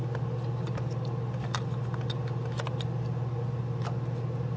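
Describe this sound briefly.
Scattered light clicks and taps of hands working a plastic ignition coil and its boot down into the engine's coil bore, over a steady low hum.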